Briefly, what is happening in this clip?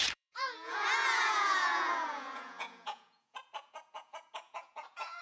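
Rooster crowing: one long call falling in pitch.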